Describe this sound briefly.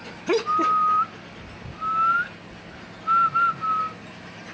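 Husky whining: a dozen or more short, thin, high whines, each with a slight bend in pitch.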